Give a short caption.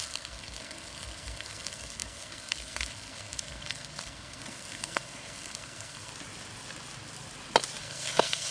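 Metal spatula scraping and knocking against a steel wok as chopped vegetables are stir-fried, over a steady sizzle.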